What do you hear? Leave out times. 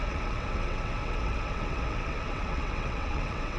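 Helicopter in flight heard from inside the cabin: a steady low rumble of rotor and engine with a thin, constant high whine.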